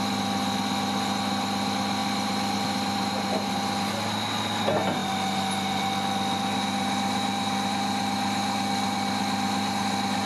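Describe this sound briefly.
2003 International 4400 bucket truck's diesel engine running with its hydraulics working as the outriggers are lowered onto their pads: a steady engine note with a high whine over it, the pitch shifting and a short knock at a few points as the controls are moved.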